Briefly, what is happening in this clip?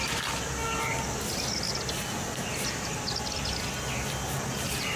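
Rural outdoor ambience: scattered bird chirps and calls over a steady low rumble.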